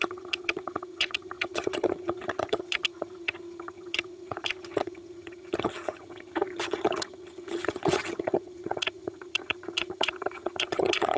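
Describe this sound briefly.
Computer mouse clicking rapidly and irregularly over a steady electrical hum.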